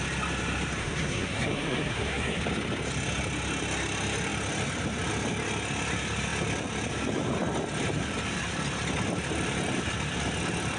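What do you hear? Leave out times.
Motorcycle tricycle's engine running as it rides along a paved road, with steady wind and road noise.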